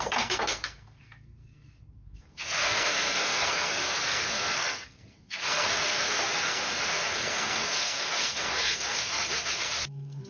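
Hard jet of water from an opened PVC-pipe tap spraying into a metal basin: a loud, steady rushing splash, cut off briefly about halfway through. A few clicks come at the very start.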